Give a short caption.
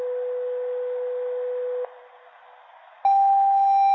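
Two-tone sequential dispatch paging tones over a fire/EMS radio channel, the alert that sends a crew to a call. A short higher tone steps down to a long lower tone.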